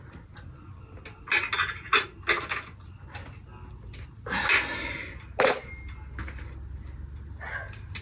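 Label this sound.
hand tools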